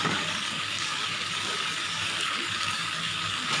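Raw mango slices sizzling in mustard oil and melting sugar in a kadhai: a steady frying hiss, with a faint tick or two in the first second.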